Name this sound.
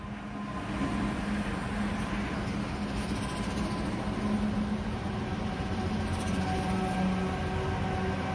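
diesel locomotive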